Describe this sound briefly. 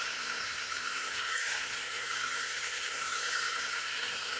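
Electric hand mixer with wire whisk beaters running steadily at low speed, beating a thick cream cheese mixture in a bowl. The motor whine is even.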